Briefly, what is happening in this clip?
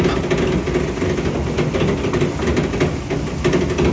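A vehicle driving slowly over a rough dirt track, heard from inside the cab: a steady low engine and road noise with frequent knocks and rattles from the bumpy surface.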